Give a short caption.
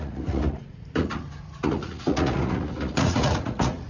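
Knocks, clunks and rustling of gear being handled: an ice auger lowered from garage rafters and set on a pickup bed.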